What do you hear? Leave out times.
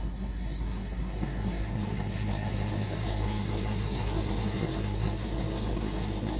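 Two short high beeps.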